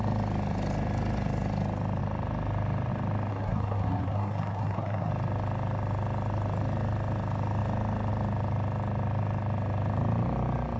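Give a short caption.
Suzuki DF2.5 single-cylinder four-stroke portable outboard running steadily, pushing a small boat; the motor is new and in its break-in period.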